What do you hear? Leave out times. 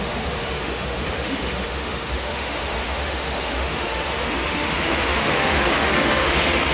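Mountain stream running over rocks in small cascades.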